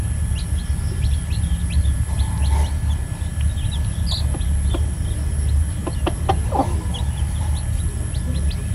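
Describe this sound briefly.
Domestic hen clucking now and then while her chicks peep over and over in short high notes, over a steady low rumble.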